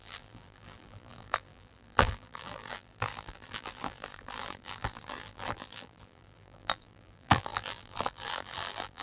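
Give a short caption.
Flat stones being laid by hand into a dry-stone floor: scattered irregular clicks and knocks of stone set down on stone, with scraping and shuffling between them.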